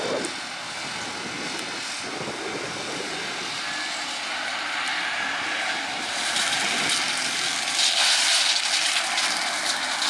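John Deere 6930's six-cylinder diesel running under load while the McConnel PA65T hedge cutter's spinning flail head cuts into tree branches, a steady machine drone overlaid with the hiss of shredding wood and leaves. The cutting noise grows harsher and louder in the second half, loudest near the end.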